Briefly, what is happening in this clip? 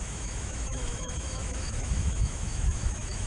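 Insects chirping.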